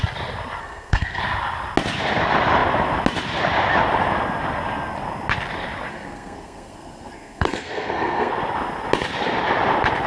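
Consumer fireworks going off: about eight sharp bangs at irregular intervals, with a rushing hiss between them as the shells rise and burst.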